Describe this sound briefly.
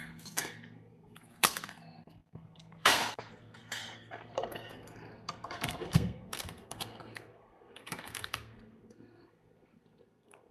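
Irregular clicks and light knocks of laptop parts and tools being handled on a repair bench.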